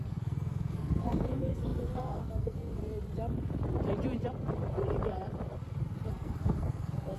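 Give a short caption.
Motorcycle engine running as the bike rides along a rough dirt track, a steady low rumble throughout, with voices heard over it.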